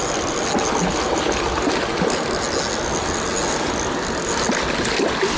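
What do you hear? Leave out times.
Steady rushing background noise.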